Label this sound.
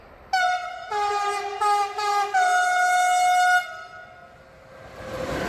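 freight train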